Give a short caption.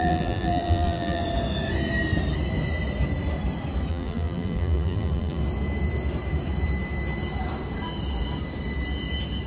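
Modern low-floor tram running past on grassed track: a steady low rumble of wheels on rail with a high, steady whine over it, growing quieter as the tram moves away.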